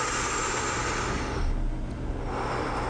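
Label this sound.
breathing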